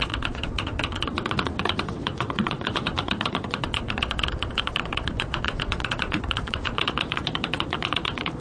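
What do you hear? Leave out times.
Fast typing on a mechanical keyboard in a clear acrylic case: a dense, steady stream of key clicks.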